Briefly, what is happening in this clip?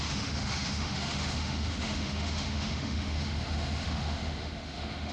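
Steady airport background noise.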